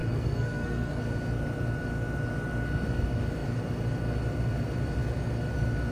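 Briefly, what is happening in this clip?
Trane XB13 2.5-ton heat pump outdoor unit running steadily in cooling mode: its Climatuff reciprocating compressor hums under the rush of the condenser fan, with a faint steady high whine on top.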